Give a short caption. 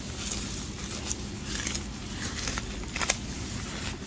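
Scattered light rustles and crackles of movement through grass weeds and perilla plants, a few sharper ones standing out, over a faint steady low hum.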